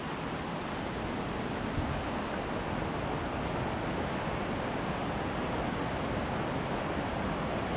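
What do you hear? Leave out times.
Mountain stream cascading over boulders, a steady, even rush of water.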